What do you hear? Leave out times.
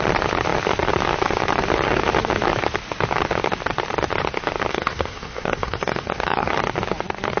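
Heavy rain falling, a dense steady hiss full of close drop hits.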